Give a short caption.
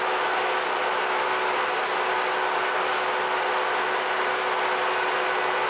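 Steady hum and hiss of running video projectors' cooling fans, with a few faint steady whining tones and no change throughout.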